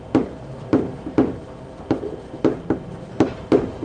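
Chalk tapping on a blackboard as characters are written stroke by stroke: a run of sharp, irregular taps, about two a second.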